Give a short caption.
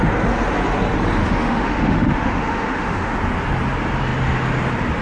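Street traffic: a steady wash of car and road noise.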